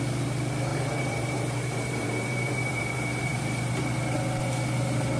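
Knife grinding machine running: a steady motor hum with a thin, high steady whine above it.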